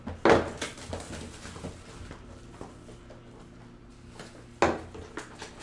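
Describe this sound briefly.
Hands handling sealed trading-card boxes and packs: irregular rustling and light tapping.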